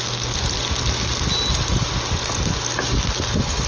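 Diced onions sizzling in hot oil in a nonstick wok, stirred with a wooden spatula that scrapes and taps against the pan a few times.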